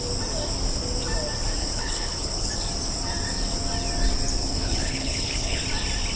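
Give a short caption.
A dawn chorus of insects giving a steady high drone.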